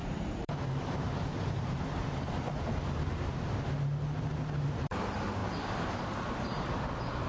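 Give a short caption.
City street traffic noise with a steady low vehicle drone, broken by two abrupt cuts.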